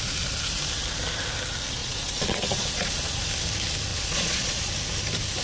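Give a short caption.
Lamb chops sizzling on the grate of a Weber kettle grill: a steady hiss.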